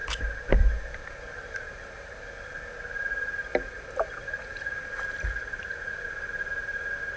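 Muffled underwater sound picked up by a submerged camera: a steady faint whine with a few scattered clicks and knocks, the loudest a thud just under a second in.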